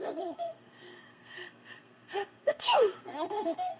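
Baby giggling in short bursts. About three seconds in, an adult's fake sneeze, a sharp 'ah-choo' falling in pitch, sets off another burst of baby laughter.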